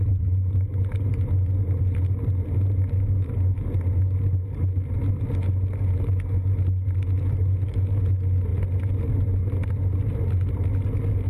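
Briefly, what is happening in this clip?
Steady low rumble of a bicycle riding on wet pavement, picked up through a seat-post-mounted GoPro Hero 2 housing: wind and road vibration.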